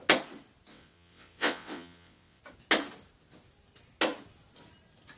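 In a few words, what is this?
water bottle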